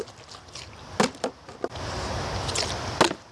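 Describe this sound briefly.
Plastic water bottles being flipped, caught and landed again and again: many sharp, irregular knocks of bottle on hand and ground, some in quick succession, with water sloshing inside. Wind rumbles on the microphone at times.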